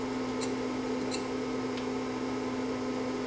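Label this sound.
electrical hum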